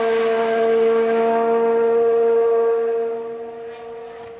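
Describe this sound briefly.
Formula One car's engine holding a steady, high note.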